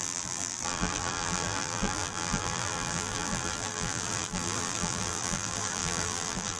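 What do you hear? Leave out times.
Band saw mill's blade cutting through a log, a steady high hiss, with the diesel engine that drives it running underneath.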